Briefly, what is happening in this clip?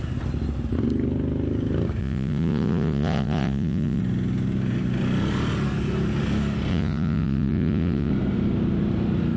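Off-road vehicle engine running under load, the revs rising and falling again and again.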